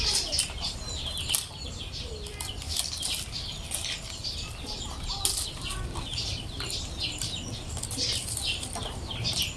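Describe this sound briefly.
Dry rattan strands rustling and clicking as a basket is woven by hand: an irregular run of light ticks and scrapes as the strands are threaded through the weave and pulled tight.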